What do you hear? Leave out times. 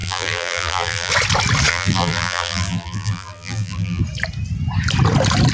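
Water splashing and sloshing as small fish are rinsed in a steel bowl at a pond's edge.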